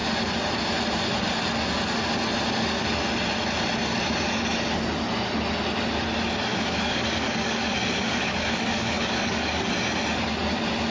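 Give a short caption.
Handheld spirit box sweeping through radio frequencies, giving out a continuous loud hiss of radio static with a steady low hum under it.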